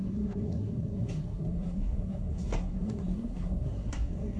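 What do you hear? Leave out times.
Steady low rumble and hum.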